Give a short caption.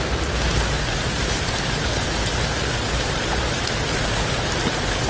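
Steady rain falling through the leaves of a tree onto wet ground and a puddle, with a scatter of separate drop ticks over an even hiss.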